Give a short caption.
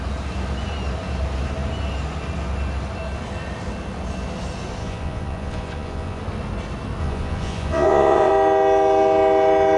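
A freight train rumbles.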